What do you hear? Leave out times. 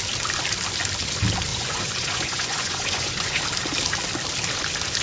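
Water pouring through a clear plastic test tank and spilling out of its sides in jets, splashing and dribbling steadily.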